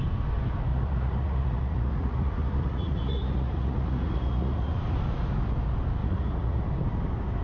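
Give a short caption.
Road traffic heard from a moving vehicle: steady engine and tyre noise, with short horn toots several times.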